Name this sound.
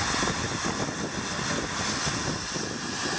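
steam locomotive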